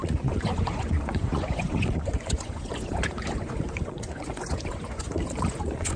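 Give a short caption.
Wind rumbling on the microphone over water lapping and slapping against a kayak's hull on choppy water, with scattered small splashes and knocks.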